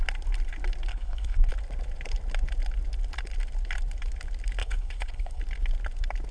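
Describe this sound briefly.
Underwater sound picked up by a submerged camera: a steady low rumble of moving water, with faint, scattered crackling clicks throughout.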